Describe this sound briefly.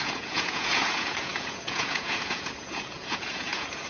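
Rustling of dry grass, twigs and leaves as hands pull and push at undergrowth, coming in uneven bursts.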